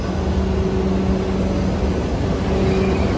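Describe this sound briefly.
South Western Railway electric multiple-unit train running along the platform.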